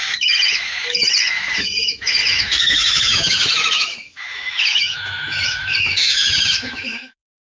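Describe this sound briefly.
Hungry parrot chicks giving harsh, repeated begging squawks at feeding time.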